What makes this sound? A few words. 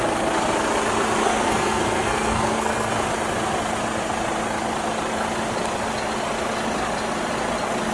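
truck engine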